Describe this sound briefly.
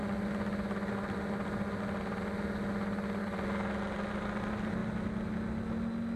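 Quadcopter's four Emax MT2216 810KV brushless motors and propellers whining steadily in flight, heard from the camera on board.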